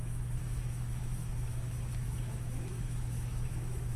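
A steady low hum, with a faint voice briefly about three seconds in.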